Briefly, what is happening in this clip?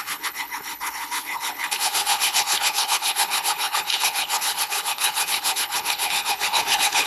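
Dremel rotary tool with a cutoff disc whining steadily as it cuts a metal key blank held in a vise.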